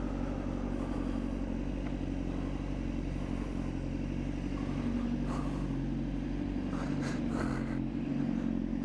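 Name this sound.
motorcycle engine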